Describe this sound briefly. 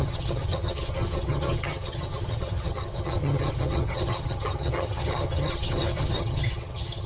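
Stone pestle grinding garlic and salt in a stone mortar (cobek and ulekan): a steady rasping rub of stone on stone.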